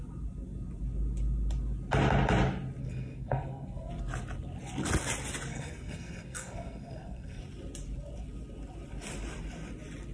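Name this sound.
spatula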